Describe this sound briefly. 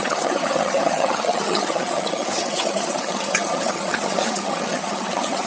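Batuk batter deep-frying in hot oil in an iron kadhai.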